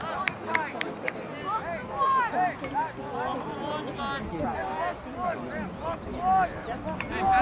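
Distant, indistinct shouting from lacrosse players and spectators across the field, with a few sharp clacks about half a second in.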